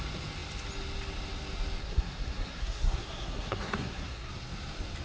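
Sealey hand-operated mini pump being worked to push gear oil into a manual-transmission gearbox during a refill, giving a few sharp clicks and knocks from the plunger and hose over a steady low rumble.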